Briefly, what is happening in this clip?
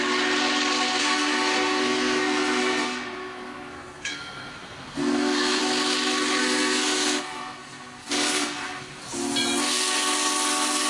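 Southern Railway 630, a 2-8-0 steam locomotive, sounding its chime whistle for a grade crossing in the long, long, short, long pattern.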